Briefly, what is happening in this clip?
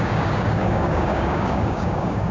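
A vehicle passing by.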